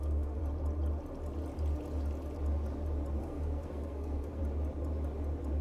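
Water trickling and splashing steadily into a shallow pool over stones, with a low rumble and a faint, fast, even ticking underneath.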